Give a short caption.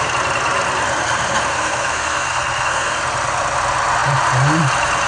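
Ural sidecar motorcycle's flat-twin engine idling and running at walking pace in slow traffic beside idling trucks, a steady engine sound throughout.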